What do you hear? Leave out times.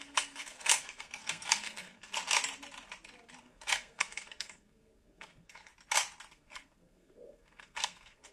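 Plastic 3x3 puzzle cube being turned quickly by hand: dense, rapid clicking of the layers snapping round.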